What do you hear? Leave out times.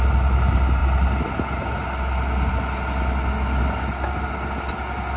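The 5.9-litre six-cylinder diesel engine of a 1992 International 4700 truck running steadily.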